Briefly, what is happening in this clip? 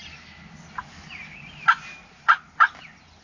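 Turkey calls.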